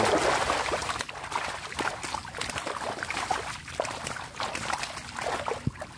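Water splashing and sloshing in irregular bursts around a chicken-wire fish trap as it is worked in shallow water with tilapia thrashing inside. The splashing is loudest at first and eases off.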